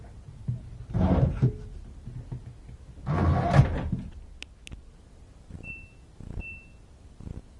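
Two bursts of knocking and rustling from handling, the second the loudest, then two sharp clicks, followed by two short high beeps from an LG front-loading washer's control panel as its buttons are pressed.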